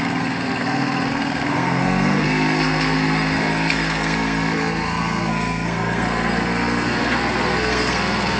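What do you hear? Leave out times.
Victa 160cc two-stroke lawnmower engine running steadily while mowing grass.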